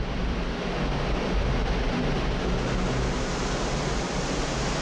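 Steady rush of wind and sea heard from a cruise ship's balcony at sea, with a low rumble of wind buffeting the microphone.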